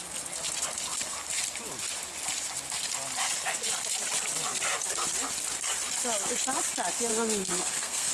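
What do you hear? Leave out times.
Footsteps of walkers and dogs crunching on a wet gravel track, a stream of irregular sharp clicks and scuffs as the group passes.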